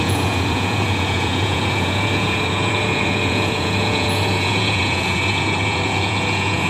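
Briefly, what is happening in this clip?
New Holland 8080 combine harvester running steadily under load while cutting and threshing wheat.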